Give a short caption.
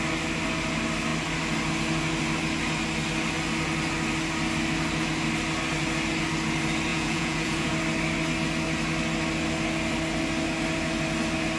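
Electric-motor-driven cyclone atta chakki (flour mill) running steadily while grinding grain into flour: a constant machine hum under an even rushing noise as the flour is blown out through the outlet pipe.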